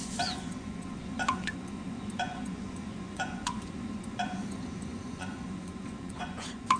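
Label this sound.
ambience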